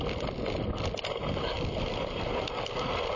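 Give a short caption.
Mountain bike rolling fast down a rough, frosty, leaf-strewn dirt trail, heard from a camera mounted on the bike: continuous tyre noise with a dense clatter of small knocks and rattles as the bike and mount shake over the bumps.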